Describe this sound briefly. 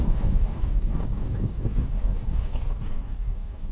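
Loud wind rushing over the microphone with the low rumble of a moving car, with scattered knocks and rattles from the ride.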